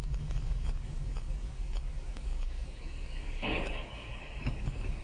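Steady low rumble of a car driving, picked up by an in-car camera, with faint scattered ticks and a short rushing noise about three and a half seconds in.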